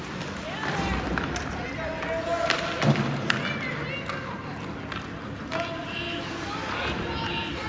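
Ice hockey in play in an echoing rink: scattered sharp clacks of sticks and puck on the ice and boards, over distant shouts and voices from players and spectators.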